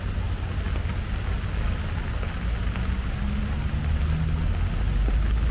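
Rainy outdoor ambience: a steady low rumble with a light hiss of rain over it. A faint engine-like hum rises briefly about three seconds in.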